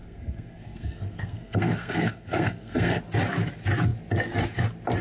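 Wooden pestle grinding wet pepper paste against a wooden mortar, working a crumbled Maggi seasoning cube into it. After a quiet start it settles into rhythmic rubbing strokes, about three a second.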